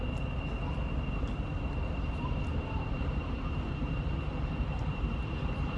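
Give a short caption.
Class 52 'Western' diesel-hydraulic locomotive running as it rolls slowly into the platform.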